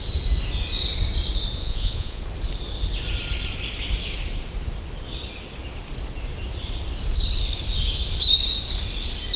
Unnamed Road, Šempas, Slovenia - Trnovo forest - Krnica Lokve
Birds singing in the forest.
Recorded with Sounddevices MixPre3 II and LOM Uši Pro.